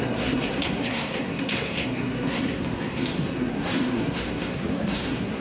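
Subway train standing at the platform with its doors open, its equipment giving a steady low hum, with irregular sharp metallic clicks and clinks over it.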